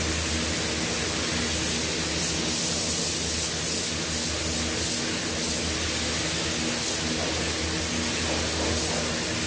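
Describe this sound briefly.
Compressed-air gravity-feed spray gun spraying paint onto a car bumper.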